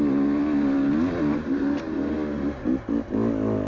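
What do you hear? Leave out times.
Enduro dirt bike engine with the throttle worked on and off constantly, its revs rising and falling again and again while riding a rough dirt trail.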